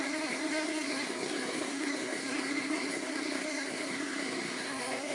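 Engine of a marina boat lift running steadily as it raises a sailboat out of the water, an even hum with a steady higher whine over it.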